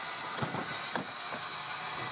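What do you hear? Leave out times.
Steam hissing steadily from Beyer-Peacock 0-6-0T steam tank locomotive 'The Earl' as it moves slowly along the track.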